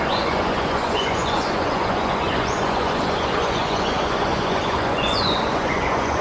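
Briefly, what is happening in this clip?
Steady outdoor background hiss with many small songbirds chirping and whistling, short high notes scattered throughout and a few quick runs of repeated notes.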